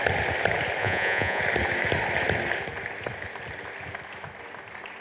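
Crowd applauding: dense clapping that is loud for the first few seconds, then thins and fades.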